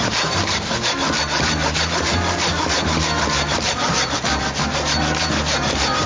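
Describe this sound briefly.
Silky Gomboy coarse-tooth folding pull saw cutting back and forth through a thick weathered driftwood log, about 25 cm across, in quick, even rasping strokes.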